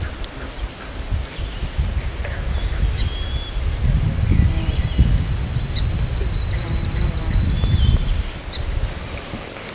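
Irregular low rumble of wind on the camera microphone, with faint high bird calls over it, including a rapid trill in the middle. A single sharp click near the end.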